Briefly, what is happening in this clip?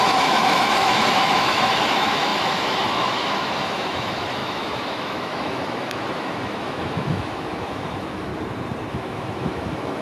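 An electric commuter train passes.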